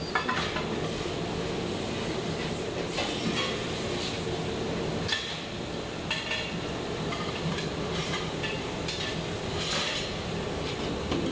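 Stainless steel pot lids and a plastic dish rack clattering against each other and the metal dish table as they are handled, several separate clanks over a steady machine hum.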